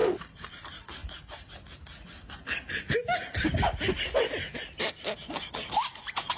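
Off-camera laughter in quick repeated bursts, getting louder and more frequent about two and a half seconds in.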